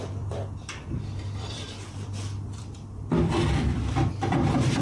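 Countertop toaster oven door clicking open, then about three seconds in a metal baking tray scraping and rattling as it is slid out along the oven rack. A low steady hum runs underneath.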